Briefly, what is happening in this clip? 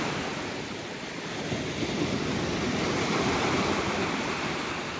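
Rough Lake Superior surf breaking on a gravel-and-rock shore.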